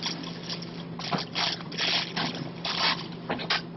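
Clear plastic wrapping crinkling and rustling in hand during gift unwrapping, in irregular faint bursts, over a faint steady low hum.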